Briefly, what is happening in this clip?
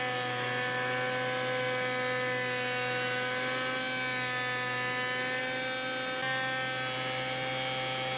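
Benchtop thickness planer running with a steady whine.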